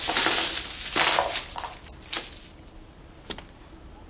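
Silver coins poured out of a wicker basket onto a cloth-covered table, clinking and jingling in a dense clatter for the first two and a half seconds or so, then a few scattered clinks as the last coins settle.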